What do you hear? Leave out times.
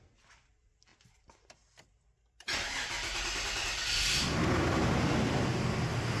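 A few sharp knocks and clicks.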